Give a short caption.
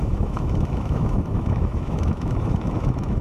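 Santa Cruz Bronson mountain bike descending dirt singletrack at speed: a steady rush of wind buffeting the camera microphone over the tyres rolling on dirt, with the bike's chain and frame rattling in scattered small clicks.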